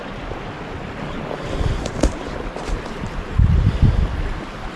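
Steady rush of a small mountain brook's running water, with one sharp click about two seconds in and a few dull low bumps a little later.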